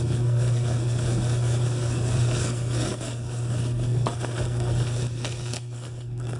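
Thin plastic shopping bag crinkling and rustling as it is handled and squeezed, over a steady low hum.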